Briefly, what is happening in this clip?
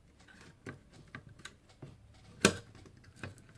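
Irregular clicks, taps and small knocks of hands and tools handling a Mackie MR5 studio monitor during a teardown.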